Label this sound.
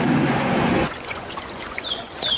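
outboard motor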